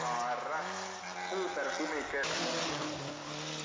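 Rally car engine revving hard as the car drives through a gravel bend, its note climbing about a second in, with a loud burst of tyre and gravel noise around the middle.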